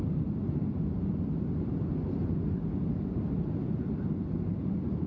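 Steady low cabin rumble of a Boeing 737-700 on its landing approach: the CFM56 jet engines and the airflow over the extended flaps, heard from a window seat over the wing.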